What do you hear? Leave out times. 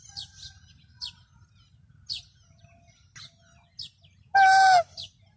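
Domestic geese.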